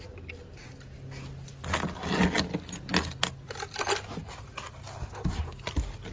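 A steady low hum, then a run of quick metallic jingling and clattering starting a little over a second in, with the sharpest rattles around the middle and again near the end.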